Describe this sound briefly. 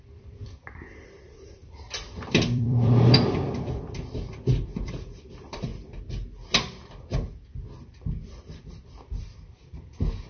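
A person biting and chewing broccoli.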